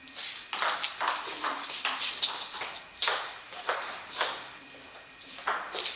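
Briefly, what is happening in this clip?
Table tennis ball clicking off the bats and the table during rallies: runs of sharp ticks, with short gaps between points.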